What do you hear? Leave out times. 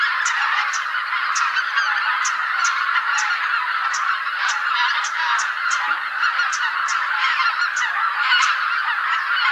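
A large flock of greater white-fronted geese calling without a break, many honks overlapping into a continuous clamour, as the geese come in to roost.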